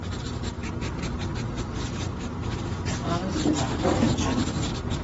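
Felt-tip marker writing on a flip-chart pad: a faint run of short, quick strokes. A faint voice murmurs briefly near the middle.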